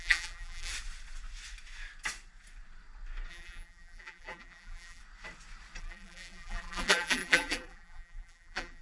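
A metal pole tool knocking and scraping against the sheet-metal inside of a vending machine, with scattered clinks and knocks and a quick run of rattling clicks about six and a half seconds in.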